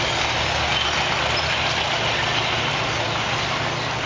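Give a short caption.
T-34 tank's diesel engine running steadily as the tank drives slowly over cobblestones, with the clatter of its steel tracks.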